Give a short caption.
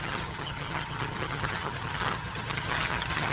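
Small motorboat engine running steadily under way, a rapid low throb, with rushing wind noise on the microphone.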